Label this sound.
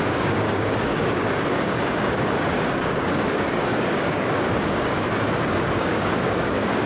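rain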